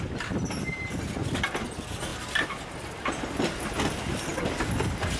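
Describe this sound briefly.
Passenger train coaches rolling slowly past close by: a steady low rumble of wheels on rail with irregular clacks and knocks from the wheels over rail joints.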